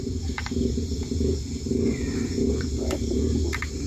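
Night-time crickets trilling steadily in the background. A few sharp clicks come through about half a second in, around three seconds in, and as a quick double click near the end.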